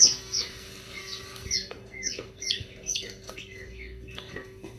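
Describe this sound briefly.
Young turkey poults and a duckling peeping.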